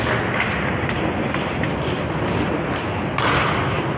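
Celluloid-type table tennis ball making a few light ticks about half a second apart, then a sharp loud crack of a paddle striking the ball about three and a half seconds in as a point gets under way.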